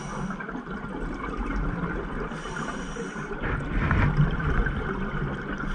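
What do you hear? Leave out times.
Scuba diver breathing through a regulator underwater.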